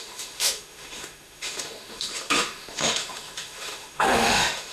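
Drinking glasses and plates knocking on a table with a few short clinks, then a louder half-second rush of noise near the end.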